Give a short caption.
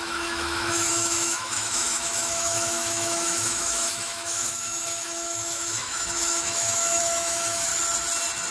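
CNC router spindle running at a steady high whine while a single-flute spiral upcut bit mills 3/8-inch cast acrylic.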